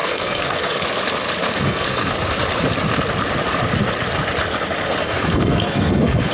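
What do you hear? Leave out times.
Water gushing steadily from a pump's outlet pipe into a pond, over the steady running of the pump's engine.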